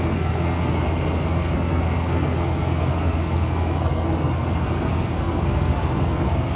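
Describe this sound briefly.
Cessna 188 agricultural plane's piston engine and propeller droning steadily at cruise power, heard from inside the cockpit in flight.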